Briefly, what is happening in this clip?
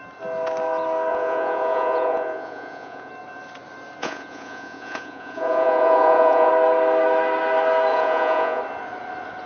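Canadian Pacific GE AC4400CW locomotive's chime horn sounding the grade-crossing signal: two long blasts, a short one and a long one.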